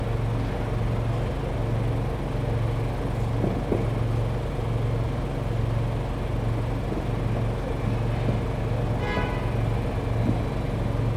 Lower East Side, New York, NY, USA - Early morning Stanton St
Early morning activity, 5am, Stanton St NYC.
13 April 2015